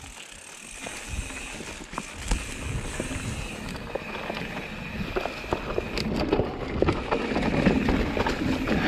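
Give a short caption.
Mountain bike ridden fast along a dirt forest singletrack.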